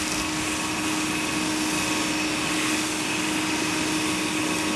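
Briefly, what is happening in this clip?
ARGO 4000 self-loading concrete mixer's diesel engine running steadily with a constant hum, driving its hydraulics as the loading bucket is raised.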